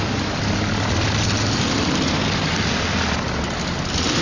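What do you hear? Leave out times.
Chevrolet 4x4 modified pulling truck's engine running as the truck moves up to the starting line.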